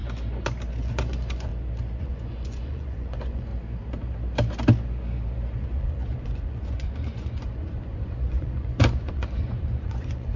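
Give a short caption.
Scattered small clicks and taps of screws being driven in by hand and plastic trim being handled in a car's center console.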